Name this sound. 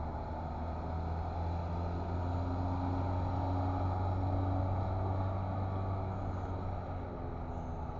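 outboard motor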